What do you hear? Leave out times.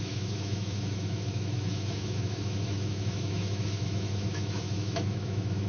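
Ground spice paste sizzling in hot oil in a stainless-steel wok as it is stir-fried with a metal spatula. A steady low hum from a machine runs under it throughout.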